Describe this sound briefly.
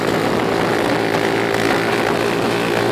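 Motorcycle engine running while riding downhill, with road and wind noise throughout.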